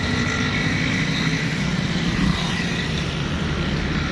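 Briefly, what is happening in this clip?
Steady drone of passing road traffic, mostly motorcycle engines, with a faint high whine running through it.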